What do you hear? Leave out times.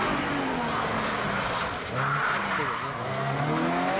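Toyota GR86 rally car's flat-four engine revving up and falling back several times as it is driven hard through tight turns.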